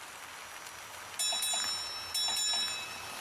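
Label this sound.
tram bell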